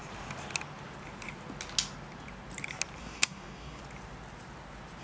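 A scatter of small, sharp clicks and taps from handling a leather cowboy boot and its spur and strap while conditioner is worked in with an applicator. The sharpest click comes about three seconds in, over a steady low hum.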